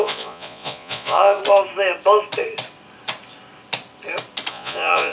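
Irregular clicking keystrokes on a computer keyboard, typed in quick runs, with a voice talking in short stretches between them.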